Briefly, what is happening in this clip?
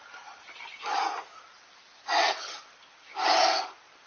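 A boulderer's hard, noisy breaths under strain while climbing a steep overhang.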